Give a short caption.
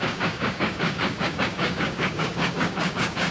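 Two Victorian Railways R class Hudson steam locomotives under steam, their exhaust beats in a quick, even rhythm with hiss.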